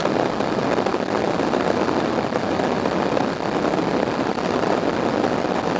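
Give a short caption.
Airbus A320 jet engines and rolling noise heard from inside the passenger cabin during the takeoff roll: a steady, even rushing as the airliner accelerates down the runway.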